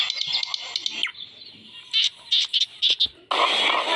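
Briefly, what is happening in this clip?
A chorus of several birds calling at once: overlapping chirps, short whistles and fast rattling trills.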